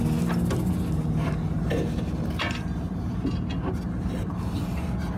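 Scattered light metallic clinks, taps and rubbing as car air-conditioning hoses and their fittings are handled, over a steady low hum.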